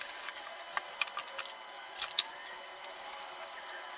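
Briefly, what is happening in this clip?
Steady faint hiss with a dozen or so scattered light clicks and taps.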